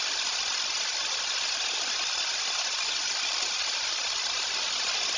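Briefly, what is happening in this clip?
Metal lathe running steadily, its four-jaw chuck spinning a metal part while the toolpost cutting tool turns it.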